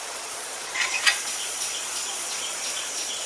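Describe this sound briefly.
A metal ladle and chopsticks clinking and scraping against the pot as shrimp soup is stirred and ladled.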